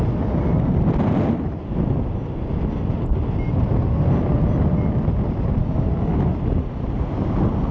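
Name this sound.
wind noise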